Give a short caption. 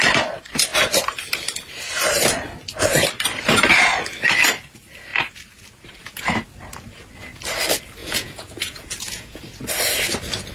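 Close-up eating sounds: sipping and slurping a thick corn porridge from glass cups.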